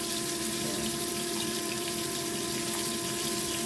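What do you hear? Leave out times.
Battered fish pieces sizzling steadily in hot oil in a frying pan, over a steady hum.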